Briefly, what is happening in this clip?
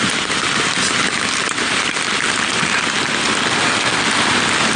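Steady rain falling: a continuous hiss with scattered sharp taps of drops.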